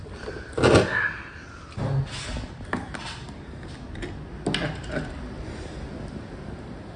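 Handling noises from taking a plastic water bottle out of a refrigerator door shelf and opening it: a few scattered knocks and rustles, the loudest a knock about half a second in.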